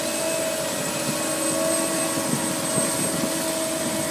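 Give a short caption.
Ropa euro-Tiger self-propelled beet harvester running as it lifts fodder beet: a steady machine hum with a high whine and occasional knocks, fading gradually as the harvester moves away.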